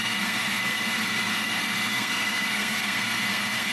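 DeWalt heat gun blowing on high, a loud steady rush of air with a thin whine, heating Kroma Crackle paint on a metal piece. It cuts off suddenly just before the end.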